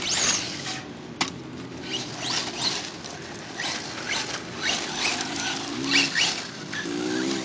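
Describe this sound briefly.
Traxxas Stampede 4x4 RC monster truck's brushless 2400 kV motor on a Mamba Max Pro controller, its whine rising and falling again and again as the truck speeds up and slows, with crackling of dirt and gravel under the tyres.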